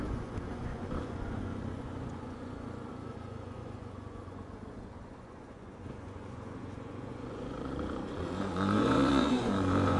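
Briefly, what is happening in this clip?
Motorcycle engine of a Yamaha Ténéré with road and wind noise at the fork.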